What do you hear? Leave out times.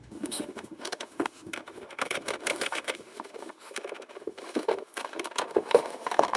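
Close handling noise of hands working under a kitchen sink.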